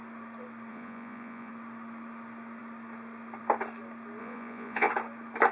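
A few sharp metallic clicks and clinks of small hand tools being handled on a wooden workbench: one about three and a half seconds in, then a quick cluster in the last second and a half. A steady low hum sounds underneath.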